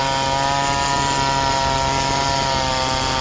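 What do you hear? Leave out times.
Two-stroke chainsaw running at full throttle, ripping lengthwise along a log in a freehand milling cut.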